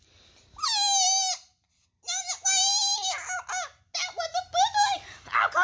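A child's high-pitched, warbling squeals and shrieks, a long one about a second in and a string of shorter ones after it: play-fight noises made while bashing stuffed toys together.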